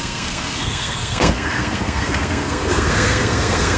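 Car engine running with a steady low rumble of street traffic, and a single sharp knock about one and a half seconds in.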